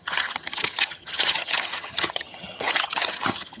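Small plastic zip-lock bags crinkling as they are handled, in a string of irregular crackles that begins a moment in.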